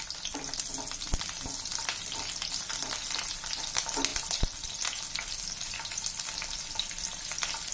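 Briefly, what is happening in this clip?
Whole small onions sizzling and crackling in hot oil in a stainless steel kadai as they are stirred.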